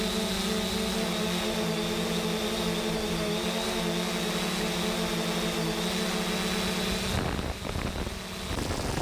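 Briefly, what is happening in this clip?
Quadcopter drone's rotors whining steadily with several held tones.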